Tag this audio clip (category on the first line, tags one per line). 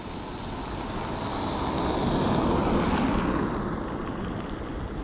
Sound effects > Vehicles
car
automobile
vehicle